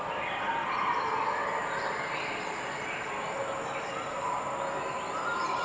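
High animal calls, wavering and gliding up and down in pitch, over a steady hiss.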